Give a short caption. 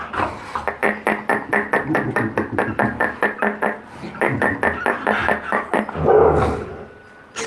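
Month-old Staffordshire bull terrier puppies yapping and whimpering.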